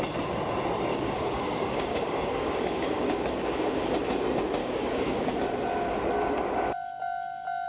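Izuhakone Railway 5000-series electric train passing close by, its wheels rumbling and clacking over the rail joints. After a sudden cut near the end, a level-crossing warning bell rings about twice a second.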